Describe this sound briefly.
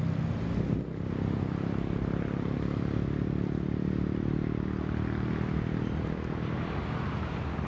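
An engine passing by.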